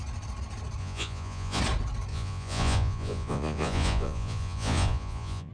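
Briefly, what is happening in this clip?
Steady low machine hum, like a motor running.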